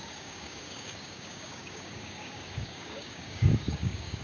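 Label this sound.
stream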